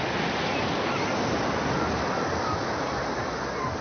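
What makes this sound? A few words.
surf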